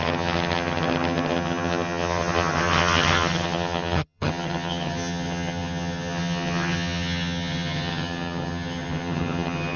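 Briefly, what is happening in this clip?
Busy street traffic with buses passing close by, their engines running over steady road noise.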